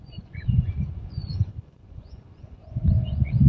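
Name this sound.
birds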